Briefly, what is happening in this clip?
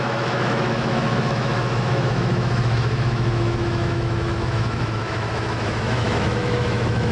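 Class 66 diesel-electric freight locomotive approaching and passing at the head of a loaded wagon train, its EMD two-stroke V12 diesel engine a steady drone.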